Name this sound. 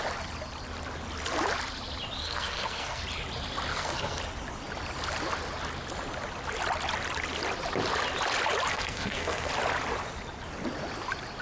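river water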